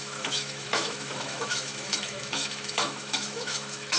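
Metal spatula stirring and scraping sliced onions frying in oil in a steel kadhai, with the oil sizzling steadily. The spatula knocks against the pan about once a second.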